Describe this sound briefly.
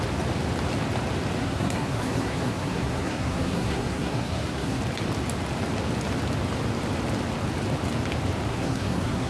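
Steady, even rain-like hiss with scattered faint ticks, like drops landing.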